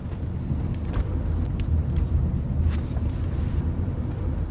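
Steady low rumble of a moving car heard from inside the cabin: engine and tyre noise, with one sharp click just after the start.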